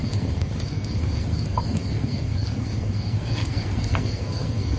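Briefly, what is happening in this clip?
A cricket chirps in long runs of rapid high pulses, broken by short pauses several times. Under it come the faint scattered crackles and pops of a burning wood fire.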